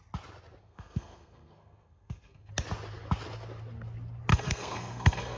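Shotgun shots at a clay shooting ground: a string of sharp cracks, fainter ones in the first half and the two loudest near the end, under a second apart. A low steady hum sets in about halfway.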